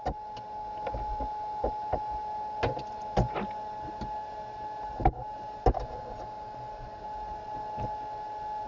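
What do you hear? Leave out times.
A steady high hum with scattered clicks and knocks from a flat steel bar being handled and clamped in a bench vise.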